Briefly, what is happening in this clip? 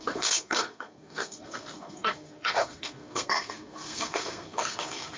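Forks and spoons clicking and scraping on plastic plates during a meal, in scattered irregular taps.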